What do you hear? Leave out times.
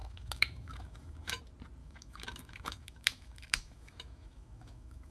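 A person chewing lobster meat, with sharp clicks and cracks as the cooked lobster's shell is pulled apart by hand.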